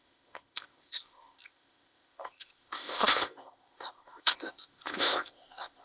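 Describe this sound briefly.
Crunching bites into a whole bitter gourd, chewed close to the mic: a few small clicks first.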